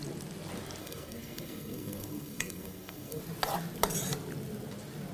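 Mushrooms sizzling in oil in a frying pan while a metal spoon stirs and scrapes them out. A few sharp clinks of the spoon on the pan come about two and a half seconds in and again around four seconds.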